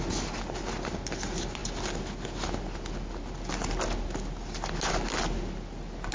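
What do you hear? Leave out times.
Fingers handling a fashion doll and her cloth dress.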